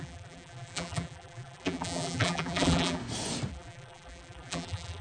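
Canon MX922 inkjet printer's mechanism clicking several times, with a louder mechanical rattle from about two to three and a half seconds in, as it tries to read a newly seated ink cartridge.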